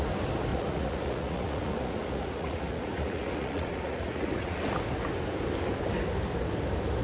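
Seawater washing and swirling against shore rocks at the waterline: a steady rushing noise of surf.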